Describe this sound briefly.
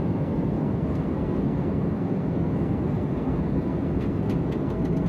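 Steady low rumble of an airliner's engines and rushing air heard inside the cabin in cruising flight.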